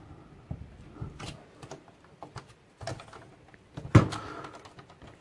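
Scattered light clicks and knocks from handling the metal chassis and plastic parts of a dismantled Denon hi-fi unit, the loudest a sharp knock about three and a half seconds in.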